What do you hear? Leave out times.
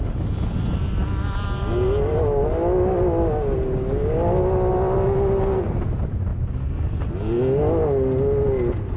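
Side-by-side UTV engine revving as it drives over sand dunes.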